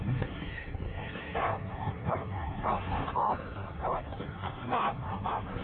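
A dog making a series of short, quiet sounds, about half a dozen spread over a few seconds.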